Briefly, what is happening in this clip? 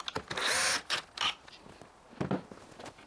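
Cordless drill-driver running in two short bursts against a cabinet panel.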